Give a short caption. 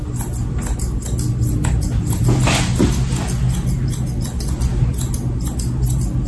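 Grooming scissors snipping through a poodle puppy's coat.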